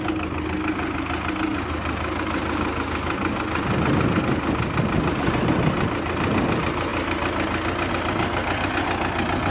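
Engine of a wheeled front-loader tractor running as it drives along with a raised bucket of sand, growing louder about four seconds in as it comes closer.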